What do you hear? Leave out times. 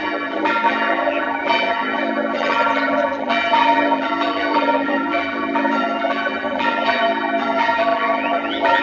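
Swinging church bells of a four-bell parish church peal ringing together. Their strikes overlap and follow one another steadily with no pause, and each bell's tone rings on.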